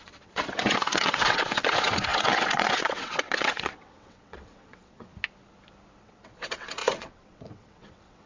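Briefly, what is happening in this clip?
Flour bag crinkling and rustling in bursts as flour is poured from it into a mixing bowl.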